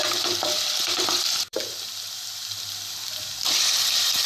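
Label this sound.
frying food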